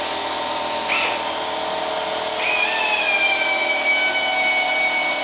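A handheld power drill runs for about three seconds from about halfway in, a motor whine whose pitch sags slightly as it works. Two short clicks come earlier, over a steady hum of shop background noise.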